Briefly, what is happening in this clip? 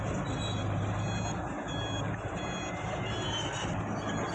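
Kato KR-25H rough-terrain crane's diesel engine running as the crane drives slowly over a rough dirt track, with short high-pitched metallic squeaks repeating over the steady engine hum.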